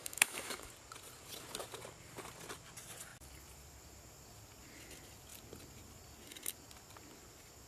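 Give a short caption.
Small dry sticks handled and carved with a knife: irregular sharp clicks, snaps and scrapes of blade and wood.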